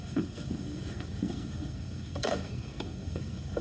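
Scissors snipping loose threads from a sewn cloth mask: faint handling noise with a few light clicks, and one sharper snip about two and a half seconds in.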